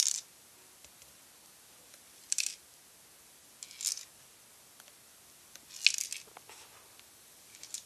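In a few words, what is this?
hand blender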